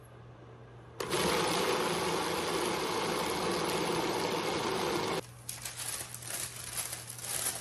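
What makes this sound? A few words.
food processor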